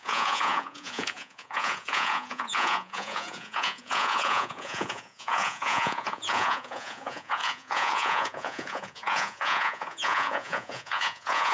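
Wooden frame loom being worked by hand: short knocks and rustles of the wood and threads, coming irregularly about once a second.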